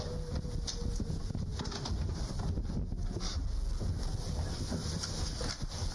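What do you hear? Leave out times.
Microphone handling noise: loud rumbling and knocking as a handheld microphone is moved about.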